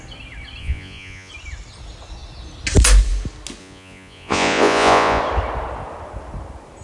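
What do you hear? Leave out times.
Shots fired in turn from a .22 rimfire rifle and a PCP slug air rifle.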